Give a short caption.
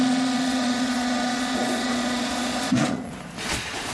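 Electric hydraulic power pack of a vertical baler running with a steady hum while the baler ejects the finished bale.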